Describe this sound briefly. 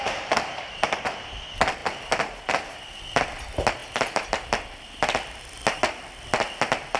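Scattered sharp pops at an irregular pace, sometimes several close together: airsoft guns firing single shots.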